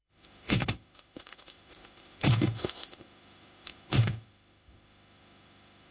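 Three foil trading-card packs set down one after another onto a mat, each landing with a sharp slap and a short crinkle of the foil wrapper, the three about a second and a half apart.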